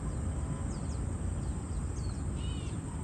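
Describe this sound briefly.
Birds chirping with many short, high chirps over a steady low background rumble.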